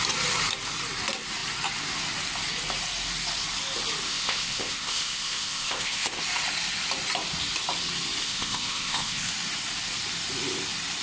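Boiled pork hock pieces sizzling in oil with onion and garlic in a frying pan, a spatula turning and scraping them with scattered light clicks over a steady sizzle.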